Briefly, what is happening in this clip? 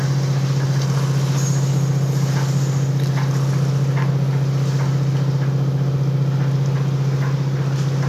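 Diesel engine of a 4000 DWT general cargo ship running with a steady, unchanging low drone, heard on board.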